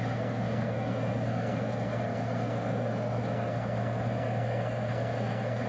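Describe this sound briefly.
Gleaner R60 combine running steadily at a constant speed, a continuous even engine drone with no change in pitch or load.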